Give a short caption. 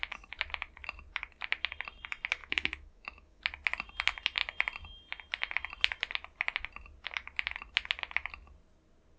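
Leobog Hi75 mechanical keyboard with KTT Kang White linear switches, tape-modded and with lubed stabilizers, being typed on quickly.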